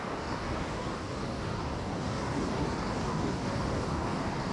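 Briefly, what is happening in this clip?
Ocean surf breaking and washing up a sandy beach, a steady noise that swells and eases slowly, with wind on the microphone.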